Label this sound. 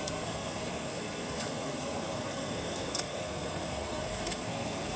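blowtorch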